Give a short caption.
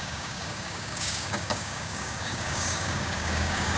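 Engine and road noise of the vehicle being ridden in, heard from inside the cab.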